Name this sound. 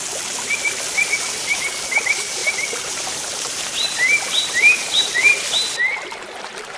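frying fish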